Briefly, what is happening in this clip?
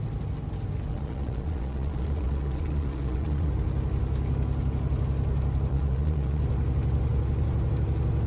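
Semi truck's engine and tyres on a wet highway heard from inside the cab.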